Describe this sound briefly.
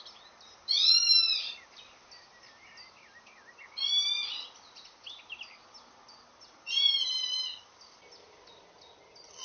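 Northern lapwings calling: a scattering of short, rising calls.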